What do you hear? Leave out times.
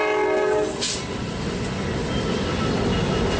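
Norfolk Southern intermodal train at a grade crossing.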